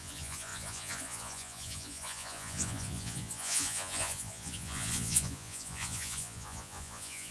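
Shallow water sloshing and splashing around a man's legs as he wades out carrying a wet cast net, with a low rumble that swells in the middle.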